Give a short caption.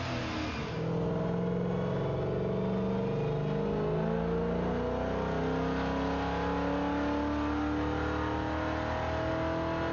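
LS V8 with an aftermarket camshaft and headers, swapped into a 1994 Chevy pickup, making a full-power pull on a chassis dyno. Its pitch climbs steadily for most of the pull.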